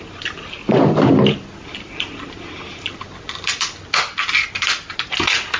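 Scissors snipping through a king crab leg's shell: a run of sharp cracks and clicks in the second half. About half a second in there is a louder, duller noise of handling.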